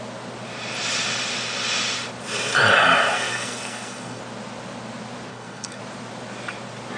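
A man breathing out heavily through his nose: a long hissing exhale, then a louder snort-like nasal breath about two seconds in. A faint steady low hum lies underneath.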